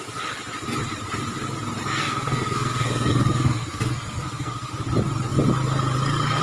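Typhoon wind blowing hard and buffeting the microphone, growing louder about half a second in.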